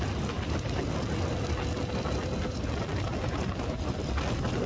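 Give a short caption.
Yamaha MT-09 three-cylinder motorcycle engine running at road speed, its pitch rising several times as it pulls through the gears, under a rush of wind on the microphone.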